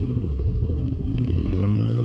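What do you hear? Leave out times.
Yamaha Grizzly 700 quad's single-cylinder four-stroke engine running.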